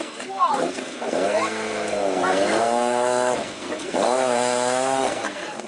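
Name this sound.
car engine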